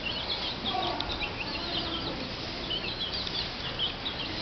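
Chickens calling: a steady stream of quick high chirps, with a few lower clucking calls about a second in and again around two seconds in.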